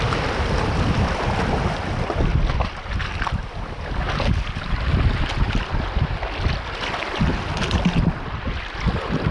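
Shallow seawater splashing and sloshing around a hand holding a thornback ray in the water as it is released, with wind noise on the microphone.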